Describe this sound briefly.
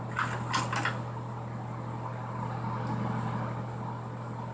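Steady hum of a bathroom ceiling exhaust fan.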